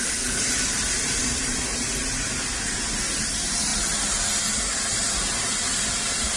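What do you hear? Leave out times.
Peppercorn A1 Pacific steam locomotive Tornado hissing steam as it runs slowly with its train, with a low rumble beneath.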